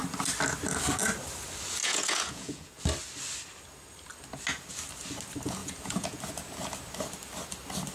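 Screwdriver clicking on small metal screws while the last screws of a metal avionics box's front compartment are backed out, then a dull knock a little over two and a half seconds in as the compartment comes open. After that come a few light clicks of handling.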